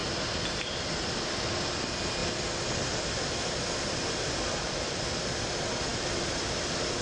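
Powered tile saw running: a loud, steady machine noise with a faint constant hum through it.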